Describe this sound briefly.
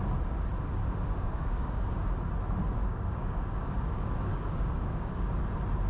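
Steady driving noise of a Mazda MX-5 NC at a calm, even cruise, heard from the driver's seat: its 1.8-litre four-cylinder petrol engine running smoothly under steady tyre and wind noise, with no gear changes or revving.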